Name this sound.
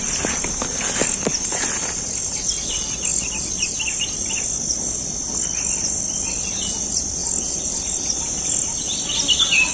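insects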